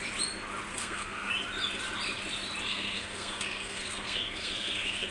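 Small birds chirping in the background: many short, scattered chirps, faint, over a low steady hum.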